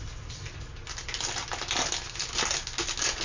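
Foil trading-card pack wrapper crinkling as it is handled and pulled open by hand, starting about a second in as a dense, irregular crackle.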